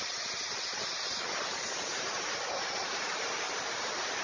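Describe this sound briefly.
Dustless (wet abrasive) blasting nozzle spraying a high-pressure jet of water and abrasive against an armoured vehicle's hull: a loud, steady hiss without a break.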